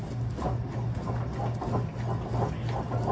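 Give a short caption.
Dodge Dakota's front suspension being pushed down and bounced by hand, giving only faint scattered light knocks and no squeak: the suspension has just been replaced. A steady low hum runs underneath.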